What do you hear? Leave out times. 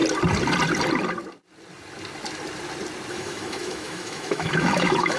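Scuba diver breathing through a regulator underwater.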